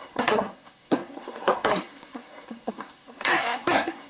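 Plastic heater blower housing of an Opel Kadett D being prised off the bulkhead with a lever, breaking free of its seal: a handful of short, irregular creaks, scrapes and knocks.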